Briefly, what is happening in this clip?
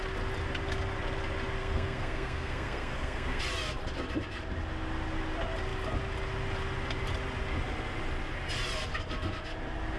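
Bells 4000 firewood processor running, its engine and hydraulics a steady drone heard from inside the operator's cab, with a hum that comes and goes.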